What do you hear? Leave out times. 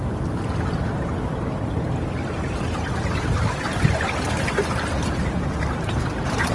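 Harbour water lapping and splashing over a steady low rumble.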